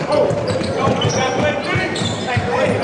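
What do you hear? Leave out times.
Live sound of a basketball game in an echoing gym: the ball bouncing on the hardwood floor, sneakers squeaking on the court, and players' voices calling out.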